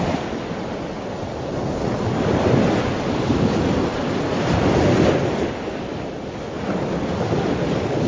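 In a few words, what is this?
ocean surf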